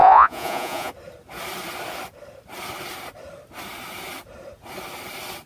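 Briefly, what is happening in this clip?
Breath blown hard into a small microphone held against the mouth.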